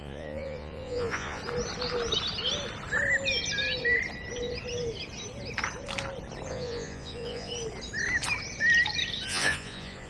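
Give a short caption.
Wild birds singing in a dawn chorus, with many high chirps and trills.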